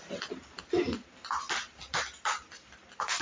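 Table tennis rally: the ball clicks back and forth off the paddles and the table several times a second.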